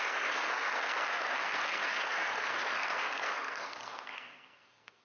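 Audience applauding a piano-and-voice performance, the clapping dying away about three and a half to four and a half seconds in.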